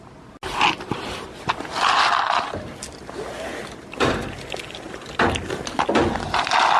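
A goat nosing and nibbling at the camera right against the microphone: close, irregular rustling and rubbing with scattered knocks, loudest around one and a half to two and a half seconds in and again near the end.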